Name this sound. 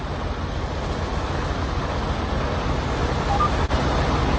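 semi truck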